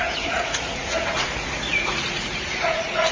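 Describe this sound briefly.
Near-quiet outdoor ambience with faint, scattered bird chirps.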